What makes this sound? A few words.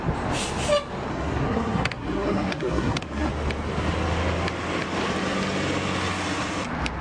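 bus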